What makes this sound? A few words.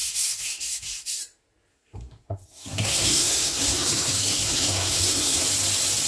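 knife sharpening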